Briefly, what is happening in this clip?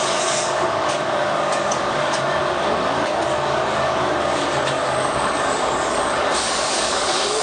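A 2011 New Flyer Xcelsior XD40 city bus under way, its Cummins ISL9 diesel and Allison transmission whining up and down in pitch as it slows and pulls away.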